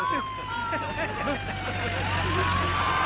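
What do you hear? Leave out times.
Police siren wailing.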